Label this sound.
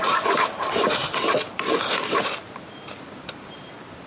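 ferro rod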